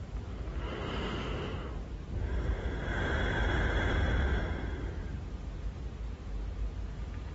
sound of inhale and exhale 1